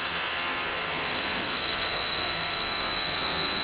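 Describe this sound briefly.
Steady cockpit noise of a Cessna 172 in flight, engine and airflow heard as an even, loud hiss, with a thin high whine held steady throughout.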